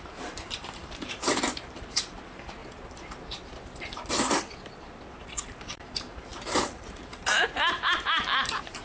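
Eating rice noodles: short noisy bursts of slurping every two to three seconds, with chewing between. Near the end comes a quick run of wavering, pitched vocal sounds, the loudest thing heard.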